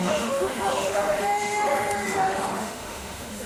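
Indistinct background voices with some drawn-out tones, none of the words clear.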